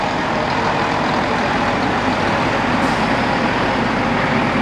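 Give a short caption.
A train passing on the line: a steady rumble with a low hum.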